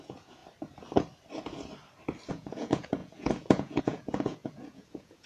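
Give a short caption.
A spoon stirring thick homemade slime in a bowl as the borax activator sets it: irregular clicks and scrapes of the spoon against the bowl, with a couple of short pauses.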